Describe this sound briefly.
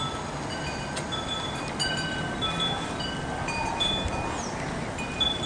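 Wind chime ringing irregularly, its metal tubes sounding a few fixed notes at random over and over.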